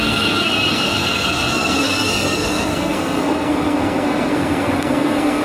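A train running past, a steady rail noise with a high wavering whine that fades about three seconds in, leaving a lower steady hum.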